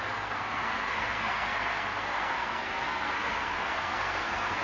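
Steady outdoor street background noise, an even hiss with a faint low hum under it.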